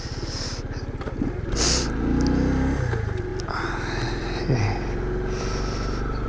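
Small 110 cc motorcycle engine running at low riding speed, with a brief rise and fall in revs about two seconds in.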